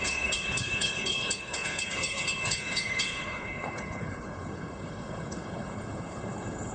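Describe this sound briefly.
WC Hayes mechanical railroad crossing bells ringing with rapid, even strokes while the crossing is activated and the gates come down.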